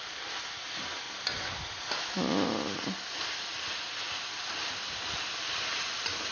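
Minced meat with onion and spring onion sizzling in a wok over a gas flame as it is stir-fried, steady frying hiss with a few clicks and scrapes of the spatula against the wok.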